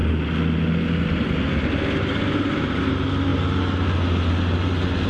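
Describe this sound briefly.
Heavy diesel engines of Hydrema 922C articulated dump trucks and a Komatsu crawler excavator running steadily under load.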